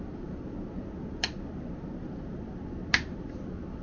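Push-button switch on the base of a metal bedside desk lamp clicking: two sharp clicks about a second and a half apart, the second louder, followed by a couple of fainter clicks near the end.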